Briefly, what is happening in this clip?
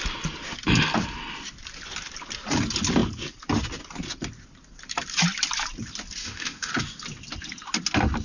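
Scattered knocks and bumps on a small wooden outrigger boat as people handle fishing lines aboard, over faint lapping water.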